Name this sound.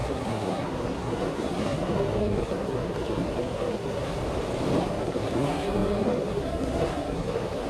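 engine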